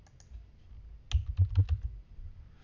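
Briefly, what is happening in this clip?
Typing on a computer keyboard.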